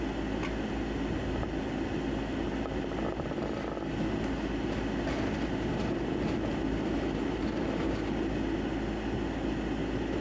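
Steady running noise of a vehicle pushing a homemade snow plow through snow, heard from inside the cab, with a faint click about half a second in.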